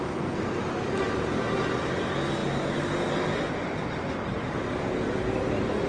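Street traffic noise, with a motor vehicle's engine running nearby.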